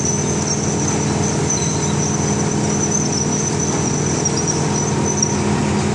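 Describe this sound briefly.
Large pulp-mill log chipper and its log infeed conveyor: a steady machinery hum with a faint high whine.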